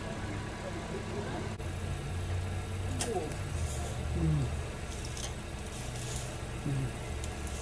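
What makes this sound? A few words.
car engine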